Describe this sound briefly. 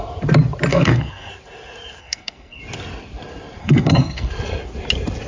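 Metal hand tools being handled, clanking and clinking.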